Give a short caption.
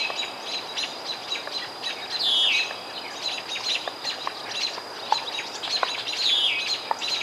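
Red-winged blackbirds and American robins giving mobbing alarm calls at a young great horned owl: a steady stream of short, sharp call notes.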